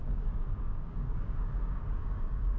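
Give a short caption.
Car driving on a town road.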